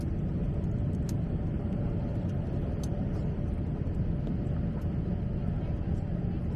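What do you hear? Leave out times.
Airliner cabin noise in flight: a steady low rush of jet engines and airflow with a constant hum over it.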